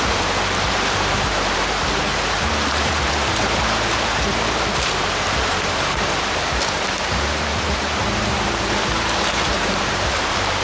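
Steady rushing of river water, with a few faint clicks.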